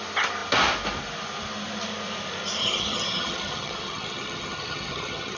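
A sharp knock about half a second in, then the steady hum of a Worcester Bosch Greenstar 30 CDI combi boiler firing on high, its fan and burner running to meet an open hot tap.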